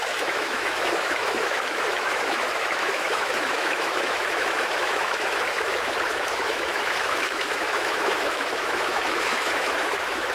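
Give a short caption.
Shallow stream water running steadily around the legs and rocks, with splashing as a gutted crocodile carcass is rinsed and scrubbed in the current.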